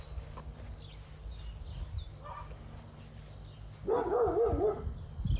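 A small dog barks briefly at the start and gives a loud, wavering snarl lasting about a second about three and a half seconds in, as it bites at a snake. Low scuffling thumps follow near the end.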